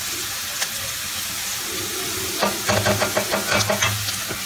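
Chicken, beef and onions sizzling faintly in a steel pot. About two and a half seconds in comes a quick run of light clicks and knocks against the pot, lasting under two seconds, as seasoning is tipped in beside the metal spoon.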